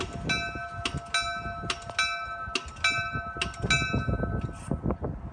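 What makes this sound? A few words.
train bell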